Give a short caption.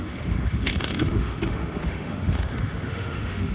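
Wheels of a rolling cooler running over an ice rink's surface, a steady low rumble with a few clicks and knocks.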